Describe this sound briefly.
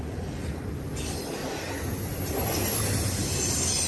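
CSX double-stack intermodal freight train cars rolling past close by: steady wheel-on-rail noise with clacking of the wheels.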